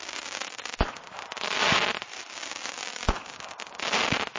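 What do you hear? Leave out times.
TNT Fireworks Electro Strike 16-shot cake firing.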